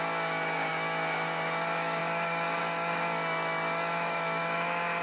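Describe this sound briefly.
Small chainsaw with a carving bar running at a steady speed as it lightly brushes wood out of a pocket cut in a log.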